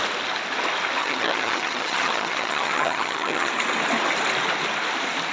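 Floodwater flowing over a submerged road with a steady, continuous rushing sound.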